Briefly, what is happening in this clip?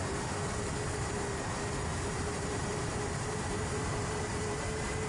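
Twin electric motors and propellers of a Sonicmodell Binary RC plane running at steady cruise throttle, heard from a camera on the airframe: a steady motor whine over heavy wind rush.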